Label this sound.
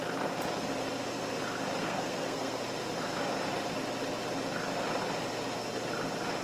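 milling machine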